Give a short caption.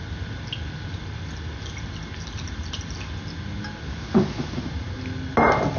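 A few scattered knocks and clinks from hard objects being handled, two of them with a brief ringing tone like glass or a dish being touched.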